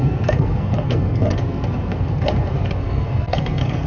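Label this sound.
pouring drink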